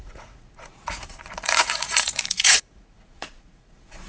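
A foil Pokémon TCG booster pack wrapper being torn open with crinkling, ending in one sharp rip about two and a half seconds in.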